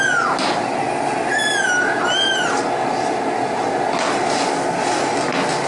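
Ragdoll kittens meowing: three short, high-pitched meows in the first three seconds, each rising then falling in pitch. Three sharp clicks follow later.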